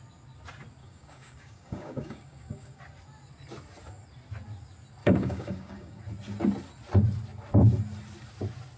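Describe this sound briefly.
Stiff, curved blue plastic sheeting being handled and bent over a metal frame: irregular knocks and thumps of plastic flexing and striking the frame, with rustling between them.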